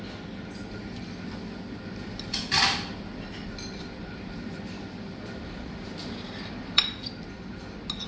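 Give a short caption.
A metal spoon clinking and scraping against a china plate in a few short strokes.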